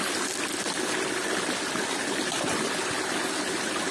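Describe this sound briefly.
Steady rush of running water from a forest stream and waterfall.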